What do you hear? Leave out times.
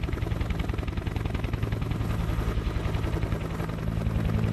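Bell UH-1 Huey helicopter.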